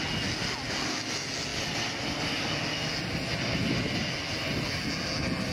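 A pack of racing karts' high-revving two-stroke engines running together, several engine notes overlapping and rising and falling as the karts accelerate and brake through the corners.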